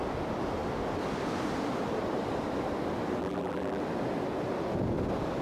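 Steady rushing of the flood-high New River below the bridge, a low continuous roar that sounds like a distant train. It swells briefly in the low range about five seconds in.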